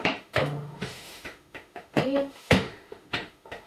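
Mini football being kicked and knocking against the floor and wooden furniture, several sharp knocks spread through the few seconds, with a short stretch of hiss about a second in.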